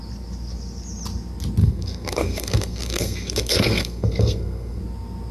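Thin plastic crinkling and clicking as a hand handles small plastic sauce cups beside a takeout box. A dense cluster of sharp crackles comes in the middle, over a faint steady high whine.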